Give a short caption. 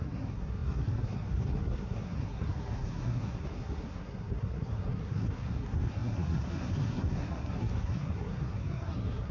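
Wind buffeting the camera microphone during paraglider flight: a loud, gusty low rumble that swells and dips.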